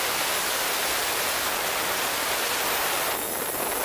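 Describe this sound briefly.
Hand-held electric marble cutter with a diamond blade sawing through a stone slab, a loud, steady gritty grinding.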